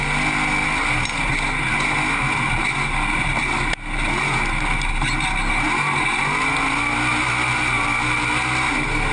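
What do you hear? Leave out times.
Off-road race truck engine running hard at racing speed, heard from a camera mounted on the truck, its note rising and falling with the throttle over a constant rush of wind and dirt.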